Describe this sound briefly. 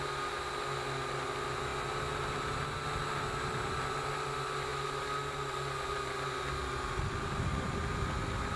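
Multirotor drone's motors and propellers whining steadily while it hovers and turns, the pitch wavering slightly as the motor speeds adjust. Air buffeting the on-board microphone adds a low rumble.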